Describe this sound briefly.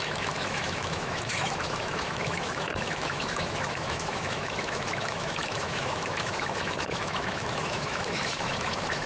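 Steady rushing background noise with no clear source, with a few faint sharp clicks and knocks.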